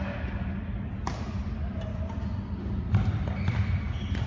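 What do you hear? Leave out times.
Badminton rackets striking a shuttlecock in a rally.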